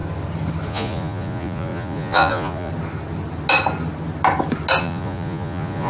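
Metal spoon clinking against a ceramic bowl while stirring chopped vegetables: four sharp, ringing clinks between about two and five seconds in, over a steady low hum.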